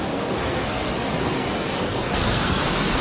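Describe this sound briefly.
Rushing river water over rapids and a small weir waterfall, a steady dense hiss.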